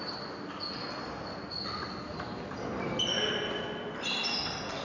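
Celluloid table tennis balls bouncing on tables and bats, many short clicks, some with a brief high ping, the most of them about three to four seconds in, from several tables in play.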